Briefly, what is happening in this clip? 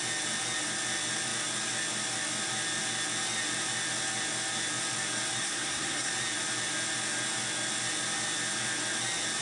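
Electric stand mixer running steadily, its motor humming with a constant whine as it beats cake batter in a stainless steel bowl.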